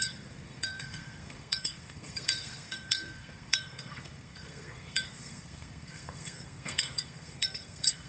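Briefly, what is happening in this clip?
Bell worn by a grazing water buffalo clinking irregularly as the animal moves its head, in quick clusters of bright ringing strikes, over a faint low rumble.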